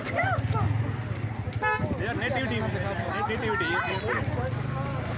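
Voices talking over a steady low rumble, with a short, steady vehicle horn toot about one and a half seconds in.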